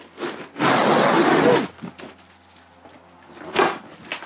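Old ceiling lining being torn down by hand from a wooden plank ceiling: a loud tearing rustle lasting about a second, then two sharp knocks near the end.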